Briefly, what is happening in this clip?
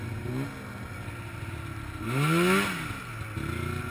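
A 2004 Arctic Cat Firecat F6 Sno Pro EFI snowmobile's 600cc two-stroke twin engine, heard up close from the rider's seat, revving up and easing off again and again as the sled is ridden around a track. A steady hiss runs underneath.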